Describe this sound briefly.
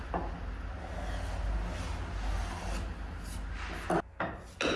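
Small brass block plane taking repeated short strokes along the edge of a wooden cutting board, each stroke a brief shearing hiss of the blade cutting a shaving.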